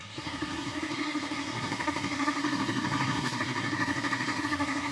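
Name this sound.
air compressor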